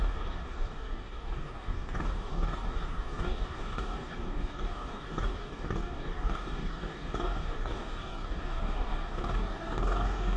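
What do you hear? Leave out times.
Rental go-kart's motor running at speed, heard from on board, its pitch rising and falling as the kart works through the corners.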